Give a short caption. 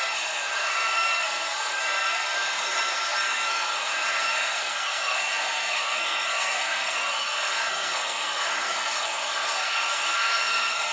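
Handheld electric heat gun switched on.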